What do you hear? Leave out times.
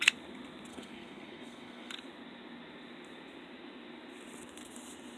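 Slot car running on a 1967 Revell Hi-Bank Raceway track: its small electric motor hums steadily, with scattered sharp clicks.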